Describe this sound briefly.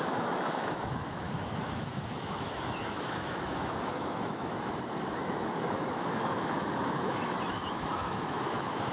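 Ocean surf breaking and washing in over a sandy beach: a steady rush of water and foam that swells and eases slightly.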